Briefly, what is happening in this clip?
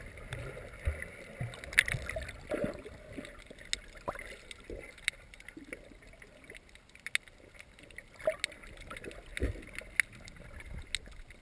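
Underwater sound picked up by a submerged GoPro: a muffled, steady water noise with many scattered short clicks and crackles.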